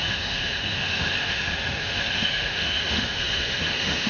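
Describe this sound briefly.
Saddle-tank steam locomotive hauling passenger coaches as it approaches, its running and exhaust growing steadily louder as it nears.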